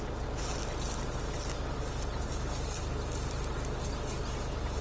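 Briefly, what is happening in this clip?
Vehicle engine and road noise while driving, a steady low hum.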